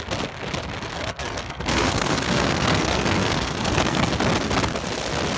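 Car driving, heard from inside the cabin: a steady rumble of tyre and wind noise. About one and a half seconds in it becomes louder and rougher, as the car runs on a dirt road.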